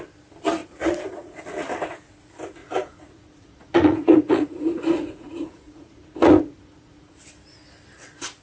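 Rigid plastic dust cover of a reel-to-reel tape recorder being lifted off and handled: a string of light rubs, clicks and knocks, with one sharper, louder knock a little past the middle.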